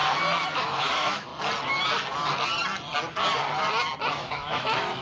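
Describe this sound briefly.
A flock of domestic geese honking and cackling continuously, many birds calling over one another.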